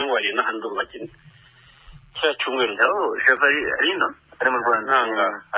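Speech only: a person talking with the top end cut off, as over a radio, with a pause of about a second about a second in.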